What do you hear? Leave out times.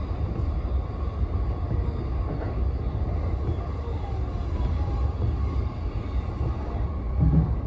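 Keihin-Tohoku Line E233-series electric commuter train heard from the driver's cab, running with a steady low rumble and a motor whine that slowly falls in pitch as it brakes into a station.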